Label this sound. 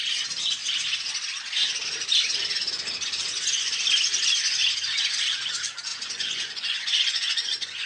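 budgerigar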